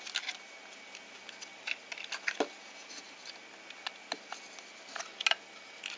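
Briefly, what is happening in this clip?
Snap-fit plastic Raspberry Pi case being pried at by hand: irregular clicks and taps of its clips and shell.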